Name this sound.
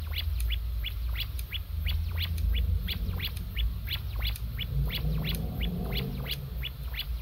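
pest repeller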